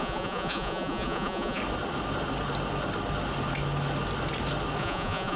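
Eating rice by hand: fingers squishing and mixing cooked rice with egg bhujiya on a plate, with soft wet mouth sounds and a few sharp little clicks.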